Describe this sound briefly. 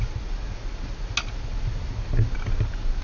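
Firefighter handling a portable ground monitor nozzle.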